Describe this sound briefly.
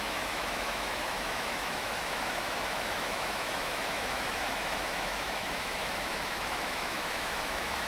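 West Prong of the Little Pigeon River rushing over rocks in shallow rapids: a steady, even rush of water.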